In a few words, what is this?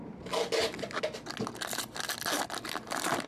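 foil wrapper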